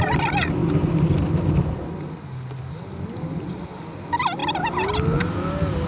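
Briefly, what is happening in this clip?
Car engine and road noise heard from inside the moving car, a steady low hum.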